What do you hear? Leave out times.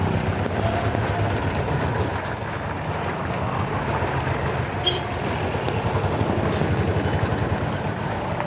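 Busy street traffic.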